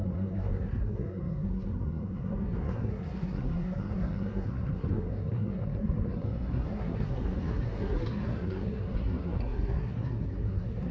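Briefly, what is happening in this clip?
A motorboat engine drones steadily out on the water.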